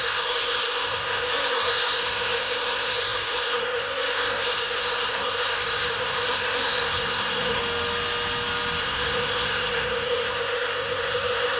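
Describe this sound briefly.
Dremel rotary tool running steadily at high speed, grinding the cast iron of a cylinder head's intake port to gasket-match it. A constant high whine, dipping slightly in pitch now and then as the bit bites, over a gritty grinding hiss.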